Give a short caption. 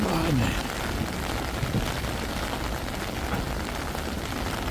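Steady rain falling, an even hiss throughout.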